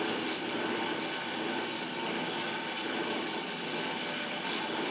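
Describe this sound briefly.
Electric wood lathe running with a steady hum while a wooden spindle turns on it.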